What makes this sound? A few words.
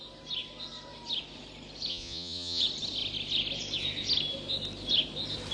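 birds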